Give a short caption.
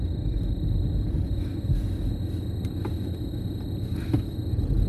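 Car engine running and revving, heard from inside the cabin, as the car tries to pull through deep snow that has buried nearly half the tyre.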